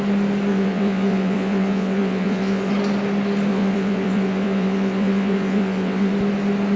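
Steady machinery hum: a low droning tone with a second tone an octave above it, over an even hiss, unchanging throughout.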